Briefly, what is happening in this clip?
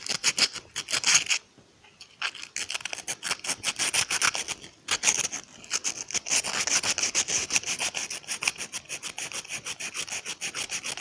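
Rapid back-and-forth scrubbing strokes on a skeleton key being restored.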